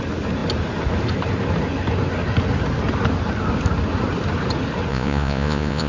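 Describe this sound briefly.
Exmoor-built miniature steam locomotive running along the track, heard from just behind the footplate: a steady rumble and hiss from the loco and its wheels on the rails, with scattered light clicks.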